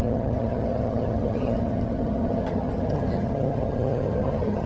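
2011 New Flyer C40LF city bus running on its Cummins Westport ISL-G natural-gas engine: a steady low drone with a held tone that changes to a lower one about three seconds in.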